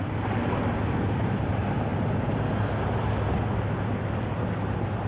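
Steady road traffic noise over the low, even hum of an idling fire engine's diesel engine.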